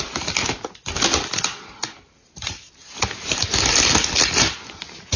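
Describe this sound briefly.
Plastic snack bag with a foil lining crinkling in gloved hands as it is turned over and smoothed out, in several bursts of rustling with short pauses between.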